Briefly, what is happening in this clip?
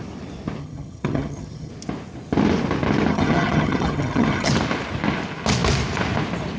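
Fireworks display.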